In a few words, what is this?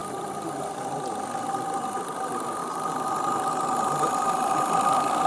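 model steam locomotive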